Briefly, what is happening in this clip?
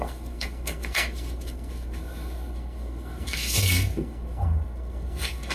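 A thin wood-grain board being scored and snapped by hand into small pieces.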